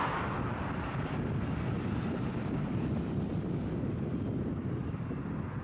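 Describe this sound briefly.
Diesel engine of a MAN fire engine running as the truck pulls out of its bay and drives off, a steady low rumble with a few brief swells of higher noise.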